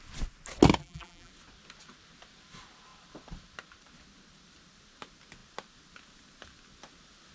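Peeled wooden logs knocking together as they are handled, with a couple of loud knocks in the first second and then only sparse faint taps.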